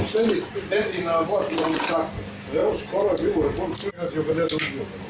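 Men's voices talking, with a few light metallic clicks and clinks of hand tools against engine parts.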